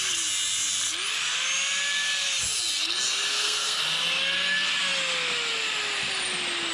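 Corded mains angle grinder cutting through the hardened shackle of a Litelok X1 lock. The motor pitch dips sharply and recovers twice as the disc bites under load. From about two thirds of the way in, the pitch falls steadily as the grinder runs down.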